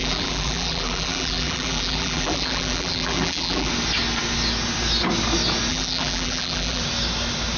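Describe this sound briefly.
Scattered knocks and clicks from shutting down a gas grill: the burner knobs being turned off and the lid going onto the cast iron Dutch oven.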